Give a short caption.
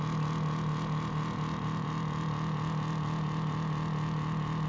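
The 1974 White Road Boss truck's 8V71 two-stroke Detroit Diesel V8 runs loud and steady at a constant pitch. It is driving the rear tyres, which spin in a smoking burnout.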